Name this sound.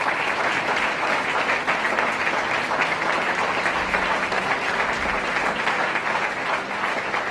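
applause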